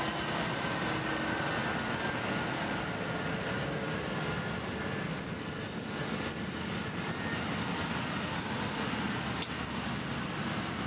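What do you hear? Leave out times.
Farm tractors' diesel engines running steadily under load as they pull cultivation and drilling implements across a field.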